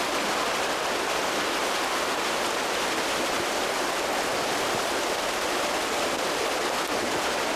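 Steady rush of running water from a stream, an even hiss with no breaks.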